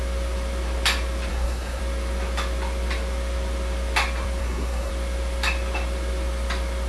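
Sharp metallic clicks from a dumbbell, about eight at uneven intervals a second or so apart, as it swings through repeated curls, over a steady low hum.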